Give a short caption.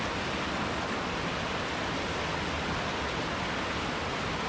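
Mountain stream water rushing over rocks in a small cascade, a steady, even rush.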